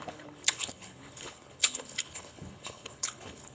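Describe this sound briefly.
Close-miked eating sounds of people eating with their hands: chewing and irregular wet lip smacks and mouth clicks as food and fingers go into the mouth.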